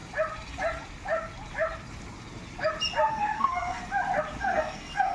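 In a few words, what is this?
dog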